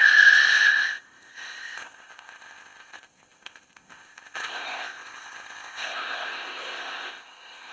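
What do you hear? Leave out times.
2P3 superheterodyne AM medium-wave radio kit playing hiss and crackling static through its small loudspeaker.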